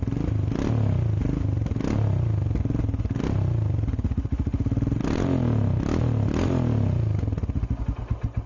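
Royal Enfield Himalayan's 411 cc single-cylinder engine running through a Greasehouse Grunt stainless-steel aftermarket exhaust, revved in repeated quick throttle blips with the revs dropping back between them. Near the end it settles into a slow, even idle thump with each firing stroke heard separately.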